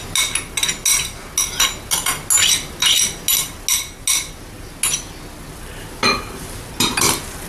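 Metal spoon scraping and tapping against a ceramic bowl in quick sharp clicks, about three to four a second, as chopped parsley is knocked out of it. The clicks stop about halfway through, and a couple of heavier clunks follow as the emptied bowl is set down on another bowl.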